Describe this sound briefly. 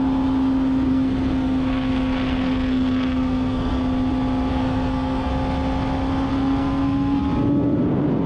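2005 Suzuki GSX-R600's inline-four engine running at high revs under way, with wind rushing past.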